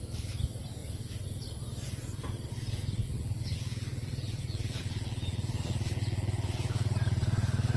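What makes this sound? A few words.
engine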